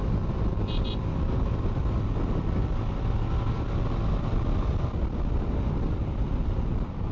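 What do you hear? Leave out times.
TVS Apache RTR 160 single-cylinder engine running steadily at cruising speed, under a heavy low rumble of wind and road noise on the microphone.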